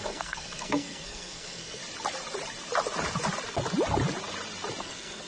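Shallow river water splashing and gurgling as a green bamboo tube is plunged and swished in it by hand, with bubbling gurgles about two and a half to three and a half seconds in, over the steady rush of the flowing river.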